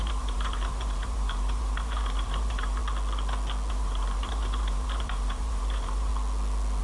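Typing on a computer keyboard: quick, irregular key clicks that thin out near the end, over a steady low electrical hum.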